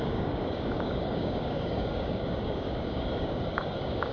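Wind buffeting the microphone over ocean surf breaking and washing on the rocks: a steady, rumbling rush with a few faint short ticks.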